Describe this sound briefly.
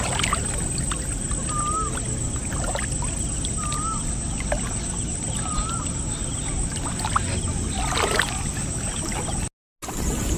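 Shallow water sloshing and swishing around the legs of a person wading.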